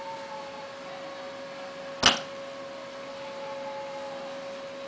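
A single sharp click about two seconds in as a hard plastic squeegee is picked up off a glass tabletop, over a steady electrical hum.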